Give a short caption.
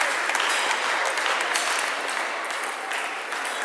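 Sports-hall din of many table tennis balls clicking off bats and tables, from the rally at hand and from several neighbouring tables at once, over a murmur of voices.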